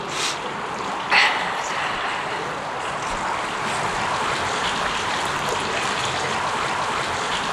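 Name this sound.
door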